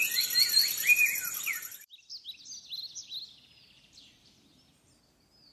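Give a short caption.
Birds calling.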